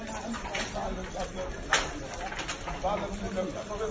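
Indistinct voices of people out on a street, with a few sharp clicks, the loudest about halfway through.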